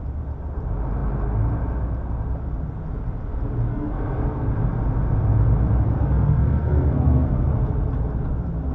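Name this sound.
truck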